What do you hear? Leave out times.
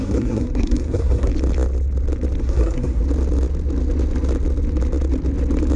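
Steady wind rumble on the microphone of a camera riding on an electric mountain bike, with tyres crunching over a gravel track and small rattles and clicks from the bike throughout.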